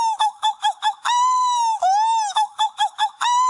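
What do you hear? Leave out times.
Seagull calling over and over.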